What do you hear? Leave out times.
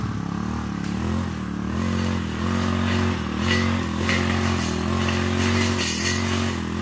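Backpack brush cutter's engine running steadily at working speed as it cuts undergrowth, with a few sharp cracks now and then.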